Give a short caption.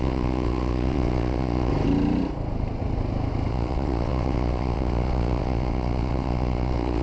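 Suzuki DR350's single-cylinder four-stroke engine running under way on a dirt trail.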